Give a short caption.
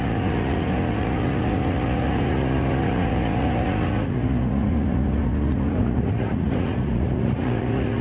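A stock-bodied oval-track race car's engine heard from inside the cockpit, loud and continuous.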